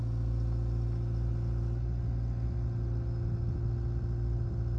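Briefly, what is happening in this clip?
2017 ASV RT-120 Forestry compact track loader's diesel engine running.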